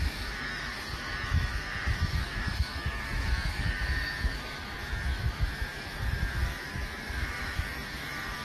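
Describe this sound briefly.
Electric pet hair clippers running with a steady buzz, over irregular low knocks and bumps of handling.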